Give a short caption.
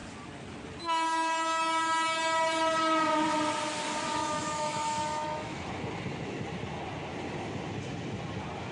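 Locomotive horn of a fast passenger train.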